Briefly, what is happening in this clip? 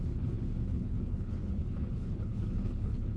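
Diesel bus with a ZF automatic gearbox running on the road, heard on board.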